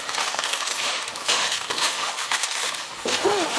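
Snail shells clattering against each other and the frying pan as they are stirred, a dense, continuous run of clicks and rattles.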